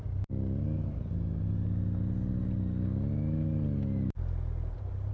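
Motorcycle engine running at low revs, its pitch rising and falling with the throttle, with two abrupt cuts in the sound.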